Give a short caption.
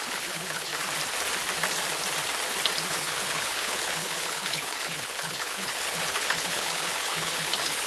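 Steady rain noise with faint scattered drip ticks.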